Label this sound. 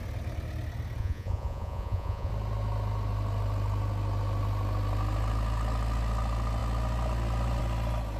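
backhoe loader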